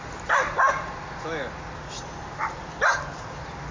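A dog barking: two quick barks about half a second in, then one more about three seconds in.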